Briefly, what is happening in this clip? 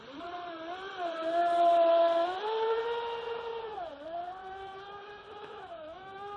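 Whine of the Feilun FT011 RC speedboat's 4S brushless motor running at speed.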